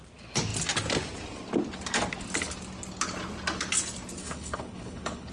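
Scattered light clicks and jingling of keys and door hardware as someone goes out through a front door, over a faint steady hum.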